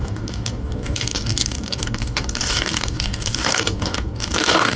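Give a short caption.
A foil trading-card pack crinkling and tearing as it is opened by hand.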